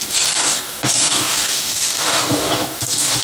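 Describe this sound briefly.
Wooden spatula stirring ground beef and crushed Ritz crackers in a plastic mixing bowl: irregular scraping, squishing strokes, with a few sharp knocks of the spatula against the bowl.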